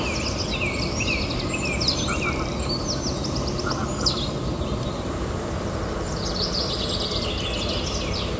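Small songbirds chirping and twittering in quick flurries of short high notes, over a faint steady outdoor background hiss. The chirping is busiest in the first half and picks up again for a couple of seconds near the end.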